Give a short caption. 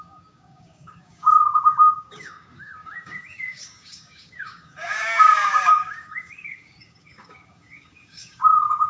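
Caged zebra dove (perkutut) cooing.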